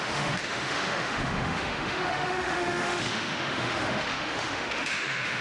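Ice hockey arena din during play: a steady hubbub of crowd voices with a few sharp thuds of the puck and players against the boards.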